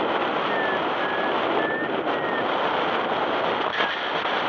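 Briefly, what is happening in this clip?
Airflow rushing over the microphone of a paraglider pilot's camera in flight: a steady hiss that drops away briefly a few times.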